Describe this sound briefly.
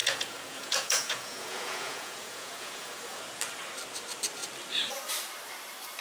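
Sparse metallic clicks and clinks of a chain adjuster, axle nut and tools being handled on a motorcycle's rear axle.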